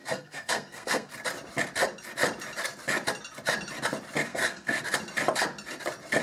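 Handmade wooden skewed rabbet plane cutting along a board's edge in short, quick strokes, about three a second: a dry scraping hiss as the blade takes shavings.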